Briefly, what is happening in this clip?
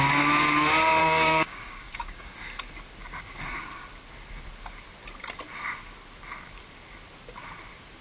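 Kawasaki 550 jet ski's two-stroke twin running under throttle, its pitch rising.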